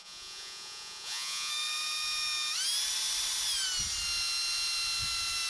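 Cordless drill running to drill a screw hole for an RV screen-door grab handle, its motor whine starting low and stepping up in pitch twice as the trigger is squeezed harder. Two dull thumps in the second half.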